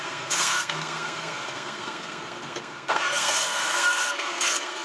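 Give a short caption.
Abrasive chop saw cutting steel bar.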